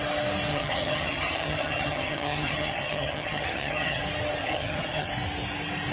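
Three-head CNC router engraving a wooden board: its spindles run with a steady hum and a high whine, with the noise of the bits cutting underneath.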